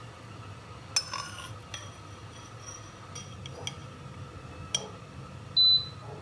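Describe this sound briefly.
A metal spoon clinking against a small glass bowl as egg white is tipped off and the yolk is held back, with several light clinks.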